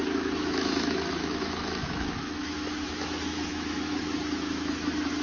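Cadence desk fan running with a swapped-in propeller: a steady motor hum with air rushing off the blades, and a brief low thump about halfway through.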